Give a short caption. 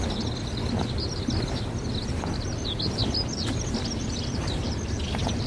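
A continuous chorus of many small, high chirping calls from animals in the fields, over the low rush of water flowing in the concrete irrigation canal, with scattered faint footstep clicks.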